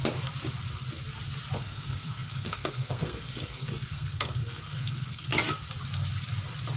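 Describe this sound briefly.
Sliced green chilies and onions sizzling steadily in oil in a wok as they are sautéed until wilted, stirred with a spatula that scrapes and knocks against the pan now and then.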